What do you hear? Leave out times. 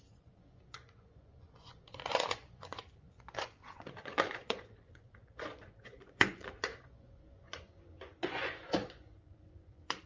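Slime being handled and mixed by hand: irregular sticky pops and clicks, a few of them sharp and loud, with a couple of short crinkly rustles.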